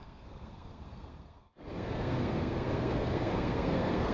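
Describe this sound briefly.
Wind rushing over the microphone of a moving vehicle on the road, with a faint engine note underneath.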